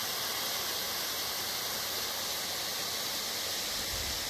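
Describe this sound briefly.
Small waterfall pouring off a rock cliff onto a stony beach.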